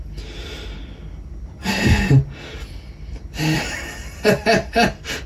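A man sighing and breathing out, with a louder voiced exhale about two seconds in, then a short run of four quick voiced bursts near the end, a brief chuckle.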